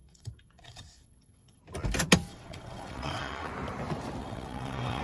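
A sharp click about one and a half seconds in, then outside road noise swelling steadily as a car approaches.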